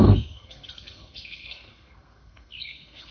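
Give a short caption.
Small birds chirping and trilling in the trees.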